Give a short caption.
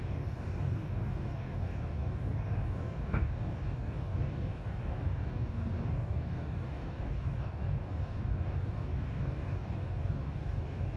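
Running noise heard inside a JR 211 series electric train.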